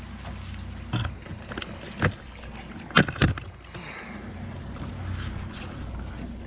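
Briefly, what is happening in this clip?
Twin outboard motors idling steadily, with wind on the microphone.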